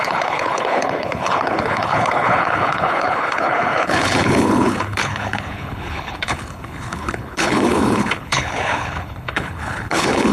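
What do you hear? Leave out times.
Skateboard rolling over rough asphalt, a gritty roll full of clicks, with louder stretches of the board scraping along a metal flat bar.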